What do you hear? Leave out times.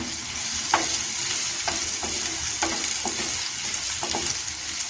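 Freshly added chopped onions frying in hot soybean oil in a nonstick pan, with a steady sizzle. A spatula stirs them, scraping and tapping against the pan at irregular moments.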